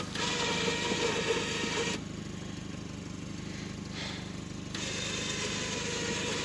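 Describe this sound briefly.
Winch on a Tracker 4x4 pulling in its cable in two spells over the vehicle's steadily running engine, dragging the stuck vehicle sideways off a log in snow.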